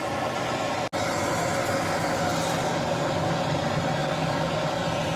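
A steady, engine-like mechanical hum with a continuous hiss over it, broken once by a brief dropout about half a second in.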